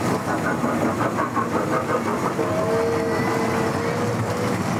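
Small children's ride train running along its rail track close by, with a steady, unbroken running noise.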